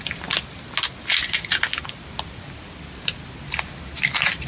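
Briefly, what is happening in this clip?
Small plastic tube of Izink Diamond glitter paste crinkling and clicking as it is squeezed hard by hand, the paste stuck and slow to come out.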